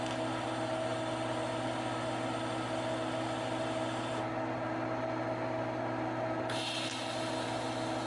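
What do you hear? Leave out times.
TIG welding arc hissing in two stretches.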